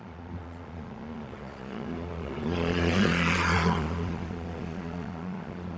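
Street traffic: a steady engine hum, with a vehicle passing on the street that swells to loudest about three to four seconds in and then fades.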